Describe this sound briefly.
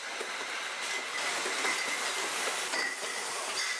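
Climax CR25 robotic bottle case packer running: a continuous mechanical clatter of the conveyors and packing head, with frequent sharp clacks and a steady high whine.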